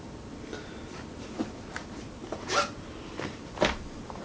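Hand tools being rummaged through in a zippered fabric tool case: light rustling and small clicks, a short scrape a little under three seconds in, and a sharp click near the end that is the loudest sound.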